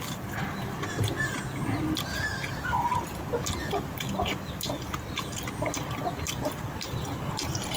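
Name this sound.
eating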